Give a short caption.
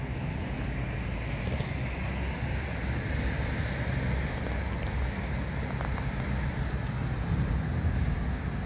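A steady, low engine drone with an outdoor rumble, unchanging throughout.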